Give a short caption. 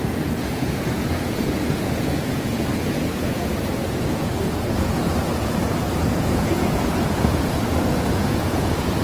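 Small mountain waterfall and stream rushing steadily: a constant, even hiss of falling and flowing water.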